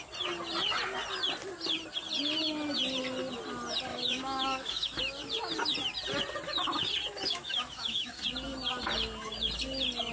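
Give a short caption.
A brood of young chicks peeping in a dense, continuous chorus.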